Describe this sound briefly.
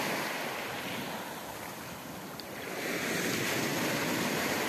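Small sea waves breaking on a pebble shore and washing back over the stones.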